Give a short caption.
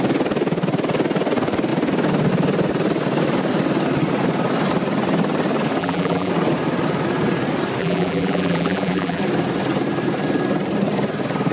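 Turbine helicopter running on the ground.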